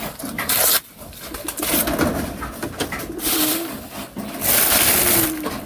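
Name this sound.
paper tearing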